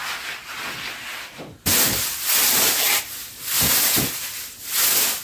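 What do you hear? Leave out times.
A cover is rustled and smoothed over a massage patient's shoulders.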